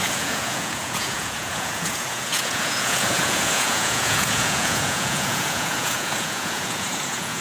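Sea surf washing against a rocky shoreline, a steady rushing noise, with a few faint knocks.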